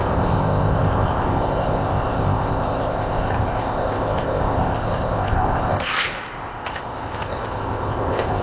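Stoeger S4000-E .22 break-barrel pellet rifle, with a noise suppressor built into its barrel, firing one shot: a single sharp crack about six seconds in, over a steady rushing background.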